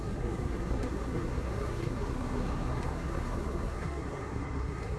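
Bajaj Dominar's single-cylinder engine running steadily as the motorcycle cruises at about 40 km/h, heard from the rider's seat.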